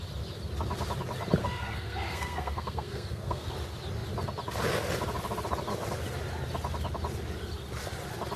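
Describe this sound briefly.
Rooster crowing.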